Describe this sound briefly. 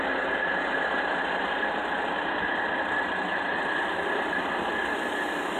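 Semi truck's diesel engine running as the tractor-trailer rolls slowly out of the wash bay, growing gradually quieter as it pulls away, with a steady high whine over the engine.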